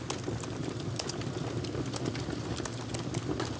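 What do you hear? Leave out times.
Typing on a laptop keyboard: quick, irregular soft key clicks in runs, with brief pauses between bursts.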